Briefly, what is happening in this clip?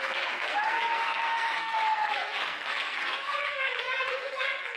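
Audience applauding, with steady dense clapping and a few long, high-pitched cheering shouts over it.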